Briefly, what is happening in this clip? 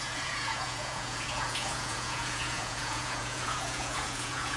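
A steady rushing noise like running water, over a low steady hum.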